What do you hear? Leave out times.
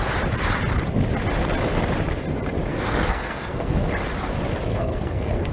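Wind buffeting the microphone over the hiss and scrape of skis sliding on snow.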